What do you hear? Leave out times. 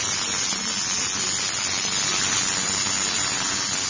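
Electric tattoo machine running continuously against the skin: a steady buzzing hum under a loud hiss.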